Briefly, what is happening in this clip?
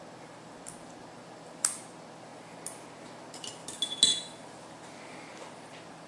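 Small fly-tying scissors snipping away excess kip tail hair at the hook: a few scattered sharp metallic snips.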